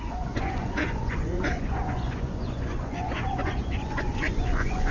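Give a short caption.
Many birds calling at once in short, overlapping calls.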